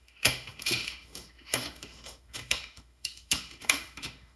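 Screwdriver working a very tight screw that holds the circuit board in a plastic telephone base: a string of irregular sharp clicks and short scrapes, roughly two a second, as the bit grinds and slips in the screw head.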